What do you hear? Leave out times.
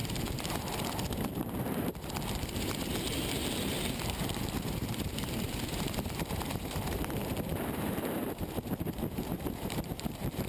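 Wind rushing over a helmet camera's microphone during parachute canopy flight: a loud, steady, low rumbling rush of air.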